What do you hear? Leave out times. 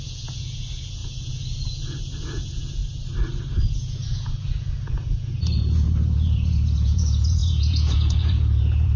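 Woodland ambience with birds chirping and insects.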